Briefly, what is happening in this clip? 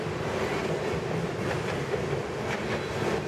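Freight train of tank cars rolling past: a steady rumble of steel wheels on rail, with clickety-clack from the wheels over the track.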